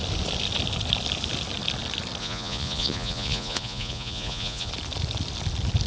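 Pieces of fish frying in hot oil in a pan over a campfire: a steady sizzle with crackles and a few sharp pops.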